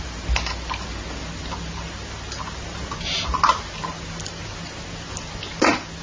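Sussex Spaniel puppy eating dry kibble from a stainless steel bowl: scattered small crunches and clicks of kibble against the bowl, with one loud sharp knock about five and a half seconds in.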